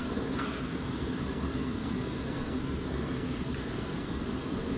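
Loud, steady mechanical rumble with a deep hum, running evenly throughout.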